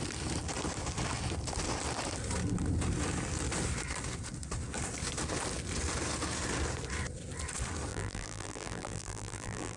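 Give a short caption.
Dry chunks of sand-cement dirt crumbled by hand, the grit crackling and trickling down into a basin in a dense run of small sharp crackles.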